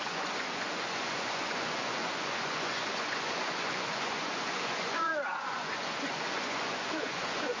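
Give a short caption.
Small mountain stream running steadily over rocks and a shallow riffle: a constant, even rush of water.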